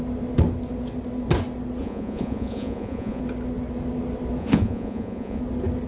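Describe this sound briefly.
A steady low hum, with about eight irregular sharp clicks and knocks from hand tools and handling as workers prepare a high-voltage XLPE cable for jointing.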